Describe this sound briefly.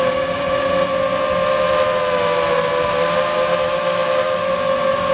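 Walkera F210 racing quadcopter's brushless motors whining, heard from its onboard camera.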